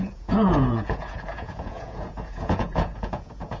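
A person's short voiced sound with a falling pitch, about half a second in, then a run of light clicks and knocks from kitchenware being handled.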